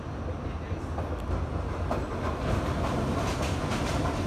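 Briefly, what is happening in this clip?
Subway train running along the track.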